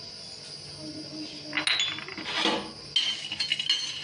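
Metal spatula scraping and stirring dry peanuts, cashews and coconut pieces in a metal kadhai while they dry-roast, the nuts clicking and rattling against the pan. The strokes start a little under two seconds in and come thickest near the end.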